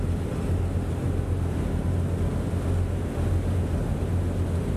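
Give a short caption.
Ferry's engine droning steadily, a low hum under rushing wind on the microphone and the wash of the sea.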